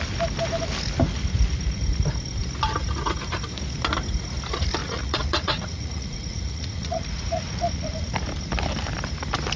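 Crinkling and sharp clicks from a plastic packet being handled, loudest about five and a half seconds in, over a low steady rumble. Twice a short run of quick high chirps from a small night animal sounds in the background.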